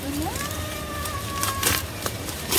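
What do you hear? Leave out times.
A yellow padded paper mailer being torn open by hand: several short, sharp rips and crinkles.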